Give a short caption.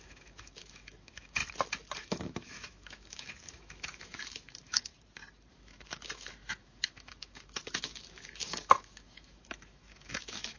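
Snap-off utility knife blade shaving and carving a bar of soap: a run of short scraping cuts, one after another at irregular intervals.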